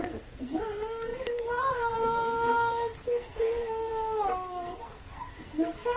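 A female voice singing horribly in a high register: long held notes that waver and slide down in pitch, the words hard to make out.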